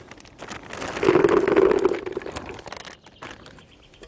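Boilies rattling and rustling as a hand scoops them out of a plastic bait bucket: a busy run of small clicks, loudest about one and a half seconds in, then tailing off.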